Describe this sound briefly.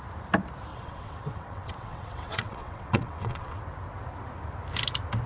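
Scattered light clicks and a few sharper taps from a small hand ratchet with a Torx bit, turning a screw by hand, over a low steady hum.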